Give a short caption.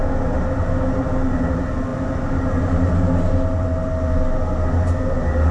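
Oslo SL95 tram running on its rails.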